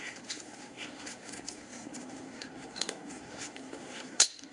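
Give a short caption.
Scattered light metallic clicks and clinks as a screwdriver and gloved hands work the chrome pushrod tubes and their clips on a Harley-Davidson V-twin engine.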